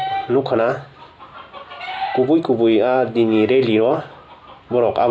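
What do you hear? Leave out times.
A man talking in short phrases with pauses between them.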